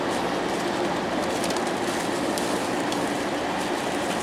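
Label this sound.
road noise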